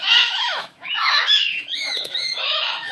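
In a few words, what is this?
macaw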